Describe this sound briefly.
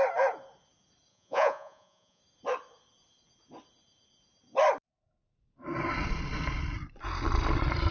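A series of separate animal calls.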